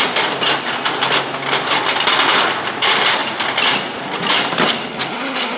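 Irregular metallic clicking and clattering of 20mm cannon cartridges being handled and fed through an ammunition loading mechanism, easing off somewhat in the last couple of seconds.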